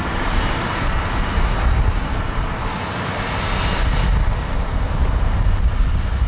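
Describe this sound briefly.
Heavy farm machinery running during maize chopping.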